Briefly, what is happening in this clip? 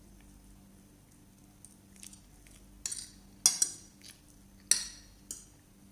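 Fork and spoon clinking and scraping against a dinner plate while eating.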